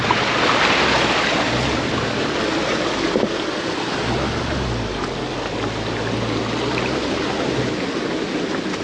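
Land Rover LR3 fording a river: a steady rush of splashing water over the engine, whose note rises and falls with the throttle. There is one sharp knock about three seconds in.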